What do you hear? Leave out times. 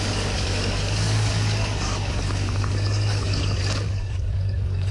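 UAZ-452 van driving slowly past over soft, snow-covered bog ground, its engine pulling with a steady low drone.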